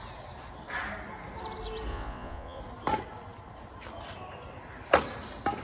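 Badminton rackets striking a shuttlecock in a rally: a few sharp hits a second or two apart, the loudest about five seconds in.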